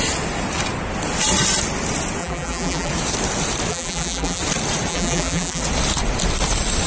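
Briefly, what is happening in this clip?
Dry grass and forest litter rustling and crackling as a hand reaches in and grips a porcino mushroom.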